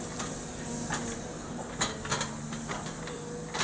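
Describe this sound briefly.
Sumitomo SH210 hydraulic excavator's diesel engine running under working load, its pitch shifting a few times as the bucket digs and drags through brush and soil. Frequent clicks and knocks from the bucket and debris run over it.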